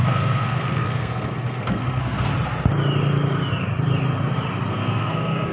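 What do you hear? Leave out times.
A motor running steadily with a low hum.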